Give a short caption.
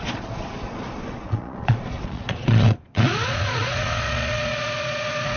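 Power drill drilling an anchor hole in the concrete step. After a few light clicks and knocks.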